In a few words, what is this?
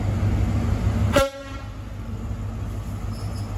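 diesel train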